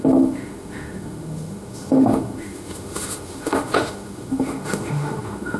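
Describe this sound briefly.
Empty plastic drink bottles knocking against each other and the glass of a hamster tank: scattered single knocks as the hamsters push and climb on them.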